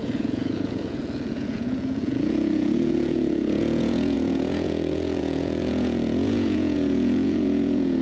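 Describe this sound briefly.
KTM 500 EXC-F dirt bike's single-cylinder four-stroke engine riding on and off the throttle.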